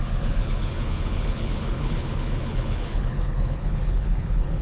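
Steady low engine rumble heard from inside a vehicle's cab as it moves slowly while looking for a parking spot.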